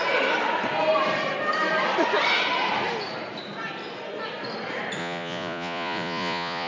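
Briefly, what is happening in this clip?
Basketball game sounds echoing in a large gym: a ball bouncing on the hardwood court and a mix of crowd and player voices.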